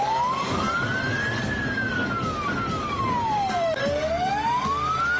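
Ambulance siren wailing, its pitch sliding slowly up and down, one rise and fall roughly every four seconds.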